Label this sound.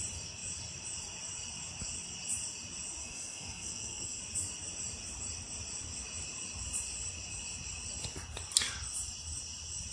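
background noise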